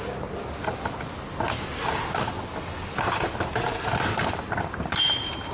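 Hand tools and metal parts clinking: a series of separate sharp clicks and knocks, with a short metallic ring a little past four and a half seconds in.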